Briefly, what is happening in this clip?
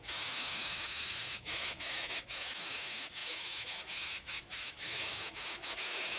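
Spray paint hissing in long bursts with many short breaks as the spraying stops and starts.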